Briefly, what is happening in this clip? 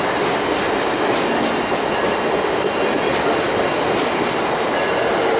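Amtrak AEM-7 electric locomotive and its stainless-steel passenger cars passing on the adjacent track.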